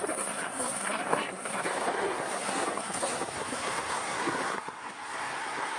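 Cessna 208 Grand Caravan's single turboprop at takeoff power, a steady propeller drone with a high turbine whine, over wind noise on the microphone. About four and a half seconds in, the level dips briefly and the whine fades, leaving a rushing drone as the plane climbs away.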